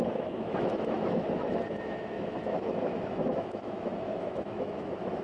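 Limited express train running on the rails, heard from inside: a steady rumble with many short, irregular clicks and knocks.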